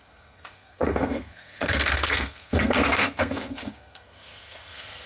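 Tarot cards being handled off camera: a few short bursts of rustling and tapping about one, two and three seconds in, the loudest around two seconds.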